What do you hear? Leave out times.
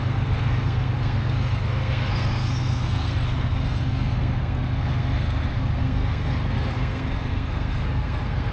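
Freight train rolling across a steel girder viaduct.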